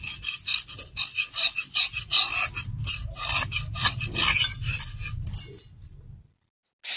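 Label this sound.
file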